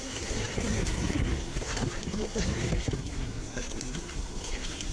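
Water splashing and irregular knocks and clicks as a hooked brown trout is drawn to the bank and netted, over the rush of a small stream.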